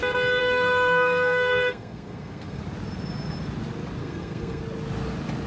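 A vehicle horn blasts once for about a second and a half, with engines running underneath. A second, shorter horn blast begins near the end.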